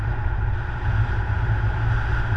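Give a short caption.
Car driving at a steady speed, heard through a camera mounted outside on the bonnet: dense wind rumble and tyre-on-asphalt road noise, with a steady engine hum underneath and no change in pace.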